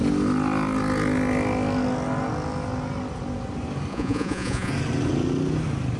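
Motor scooters and motorcycles passing close in street traffic: the loudest goes by about a second in, its engine pitch dropping as it passes, and another passes around five seconds in, over a steady rumble of traffic.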